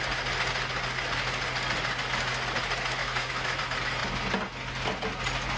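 Steady machinery running with a low hum and a dense rattle, with a brief dip and a few sharp clicks about four and a half seconds in.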